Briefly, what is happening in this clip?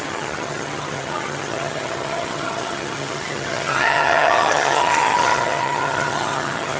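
Unintelligible voices of players and coaches calling out across a large indoor football practice facility, over a steady background hum.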